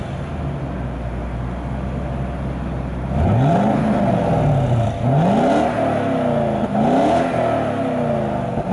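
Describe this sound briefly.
Lexus LX570's 5.7-litre V8 with a reworked aftermarket exhaust, heard at the tailpipes.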